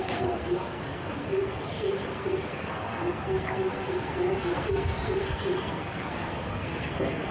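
A bird calling a long run of short, low notes at one steady pitch, with a few faint higher chirps behind it.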